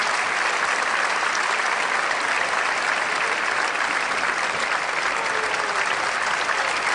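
Large theatre audience applauding steadily, a dense even clapping of many hands.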